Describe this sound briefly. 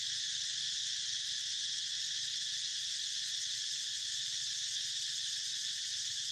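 A loud, steady insect chorus: a dense high-pitched buzz that holds unchanged throughout.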